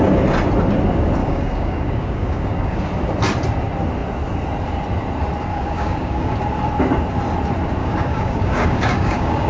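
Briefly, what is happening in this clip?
Yellow electric commuter train running on the rails, heard from inside the front car: a steady rumble with a faint whine and a few sharp clicks.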